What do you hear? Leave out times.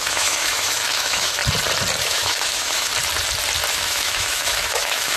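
Floured chicken pieces frying in a hot aluminium pan, a dense sizzle that starts suddenly as the first pieces go in. A metal spoon turning the pieces gives a few sharp clicks against the pan.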